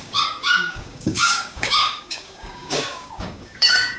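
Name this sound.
dog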